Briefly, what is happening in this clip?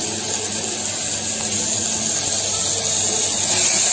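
Potatoes and peas sizzling in hot oil in a pressure cooker, a steady hiss.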